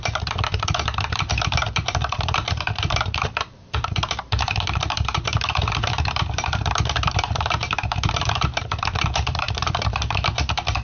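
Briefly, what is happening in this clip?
Typing sound test on a Machenike KT68 Pro, a plastic-cased 65% mechanical keyboard with factory-lubed North Pole Yellow linear switches, translucent OSA-profile keycaps and stock plate-mounted stabilizers.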